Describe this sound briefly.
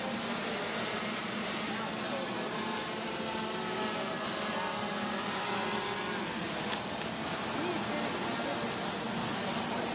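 Multirotor quadcopter flying, its electric motors and propellers giving a steady high whine, with people talking in the background.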